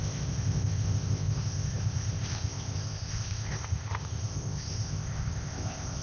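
Outdoor ambience: a steady high-pitched insect drone over a low rumble of wind on the microphone, with a couple of faint ticks.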